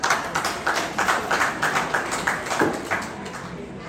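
Hand clapping: quick, uneven claps, about five or six a second.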